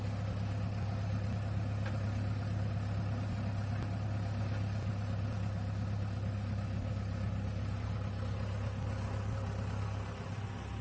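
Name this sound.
tractor engine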